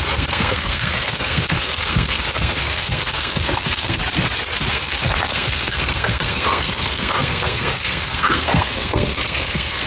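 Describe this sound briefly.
Small hail falling on a wooden deck: a steady hiss of pellets hitting the boards, dotted with sharp ticks and a few louder clicks.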